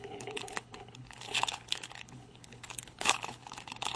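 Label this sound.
foil wrapper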